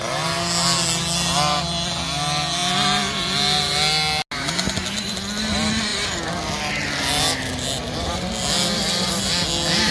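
Several 50cc two-stroke KTM 50 SX motocross bikes running and revving up and down, their high-pitched engine notes rising and falling as they go round the track. The sound cuts out for an instant about halfway through.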